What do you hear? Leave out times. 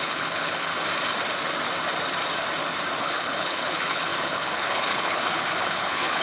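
Crown Sumo rice combine harvester running as it cuts and threshes rice, a dense, steady machine drone of engine and threshing works.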